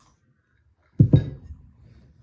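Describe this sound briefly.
Metal wire whisk stirring thick batter in a glass bowl, its wires clicking and scraping against the glass in quick runs.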